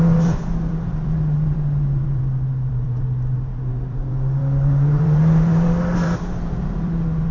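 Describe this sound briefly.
Audi A3 engine and exhaust under repeated acceleration.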